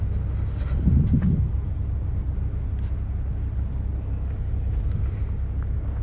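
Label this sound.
engine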